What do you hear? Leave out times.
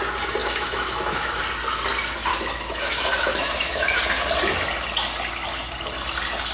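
Water pouring in a steady stream from a dehumidifier's collection bucket into the stainless-steel upper chamber of a gravity water filter, splashing into the metal tank.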